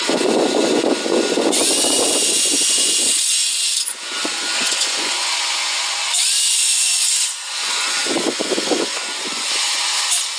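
Corded circular saw trimming the overhanging ends of laminate flooring planks on a tabletop, in several separate short cuts.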